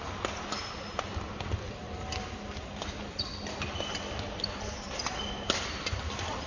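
Badminton play on a gym court: several sharp racket hits on the shuttlecock, short high sneaker squeaks on the floor and footfalls, over the steady low hum of a large sports hall.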